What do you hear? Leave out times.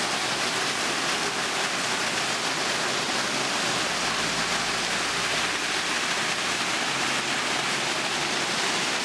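Steady, loud rush of heavy monsoon rain and muddy floodwater.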